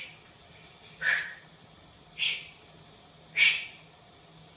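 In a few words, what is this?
breathing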